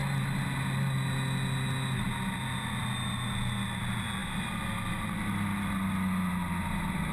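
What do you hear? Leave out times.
BMW K1200R Sport's inline-four engine running at steady cruising revs with wind and road rush.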